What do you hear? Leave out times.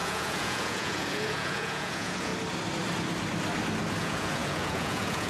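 Tractor engines running as a line of vintage and modern farm tractors drives past, with horns tooting over them.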